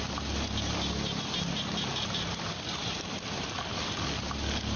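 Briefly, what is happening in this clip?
Heavy rain drumming on a tin roof, a dense, steady patter.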